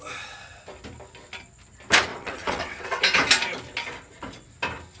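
Heavy steel Rough Country bumper with its winch being shoved and levered onto the pickup's frame rails: irregular metal knocks, clanks and scraping. The loudest knock comes about two seconds in, followed by a second of clatter and a few more knocks.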